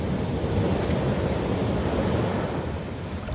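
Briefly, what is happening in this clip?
Sea waves breaking and rushing, heard from water level.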